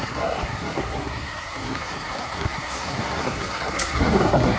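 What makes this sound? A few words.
truck engine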